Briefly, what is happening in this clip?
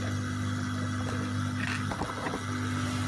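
Steady low hum.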